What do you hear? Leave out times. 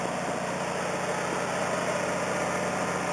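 Engine-driven equipment on a work bucket truck running steadily with an even hum.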